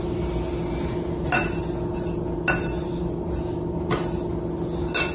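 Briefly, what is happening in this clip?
A metal spoon clinks against a ceramic bowl as squid pieces are turned in panko breadcrumbs: about a dozen sharp, irregular clinks.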